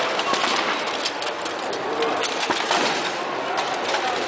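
Armoured combat: swords and shields striking against each other and against steel plate armour in a string of sharp clanks and knocks, the loudest near the start and just before the end. Under them runs the steady murmur of a crowd in a large hall.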